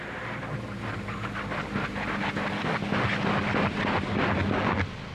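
Subaru SUV on Nokian Hakkapeliitta R2 winter tyres driving over an ice road: a steady engine hum under tyre noise on the ice. The tyre noise grows louder and crackly as the car comes close, then drops off sharply near the end.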